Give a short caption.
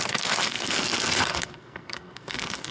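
Clear plastic bag crinkling as a 35mm film reel is unwrapped and pulled out of it. The rustling comes in two spells.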